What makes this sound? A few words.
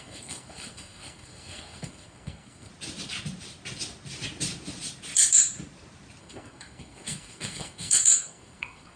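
clicker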